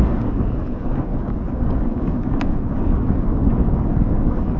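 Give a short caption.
Riding noise on a motorcycle: steady engine and road rumble with wind on the microphone.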